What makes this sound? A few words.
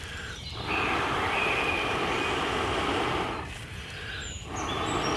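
blowing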